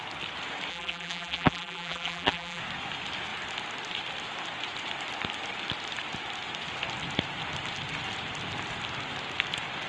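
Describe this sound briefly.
Steady rain falling.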